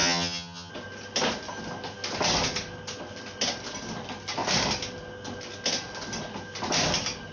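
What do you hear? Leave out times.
A 50-year-old platen letterpress machine running.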